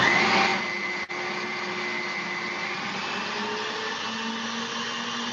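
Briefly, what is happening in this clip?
An old centrifugal juicer's motor starting up and running steadily as celery pieces are pushed down into it and shredded; its whine rises briefly as it comes up to speed.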